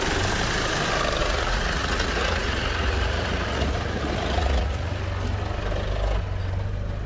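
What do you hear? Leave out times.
Mitsubishi Pajero 4x4 engine running at low revs, a steady low rumble, as the vehicle crawls over a rough, rutted off-road track.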